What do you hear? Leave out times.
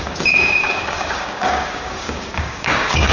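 Table tennis ball clicking and bouncing at irregular intervals in a large hall, some clicks leaving a short high ring.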